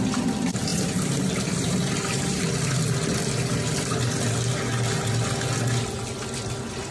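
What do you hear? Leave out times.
Kitchen tap running into a steel bowl in a stainless steel sink while raw chicken pieces are rinsed and rubbed by hand.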